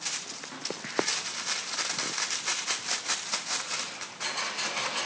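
Thin plastic bag crinkling and rustling as a chipmunk pulls at it and works it into its mouth, in quick irregular crackles that are busiest in the middle.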